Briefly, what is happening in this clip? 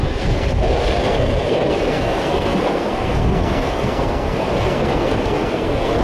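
Wind buffeting the microphone, with ocean waves washing and breaking in a steady, noisy wash that swells and eases.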